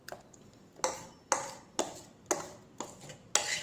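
Metal spoon knocking against a bowl in sharp, briefly ringing clinks, about two a second, while scraping out the melted chocolate mixture.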